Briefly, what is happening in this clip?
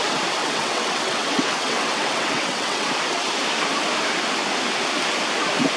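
Steady rushing outdoor background noise.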